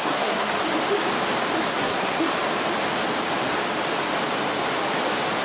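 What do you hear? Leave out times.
Fast-flowing mountain river rushing beneath a footbridge, mixed with heavy rain.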